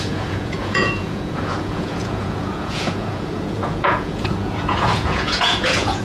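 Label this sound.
cookware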